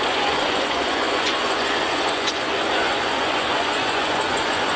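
Loud, steady engine noise from drag-racing cars at the strip.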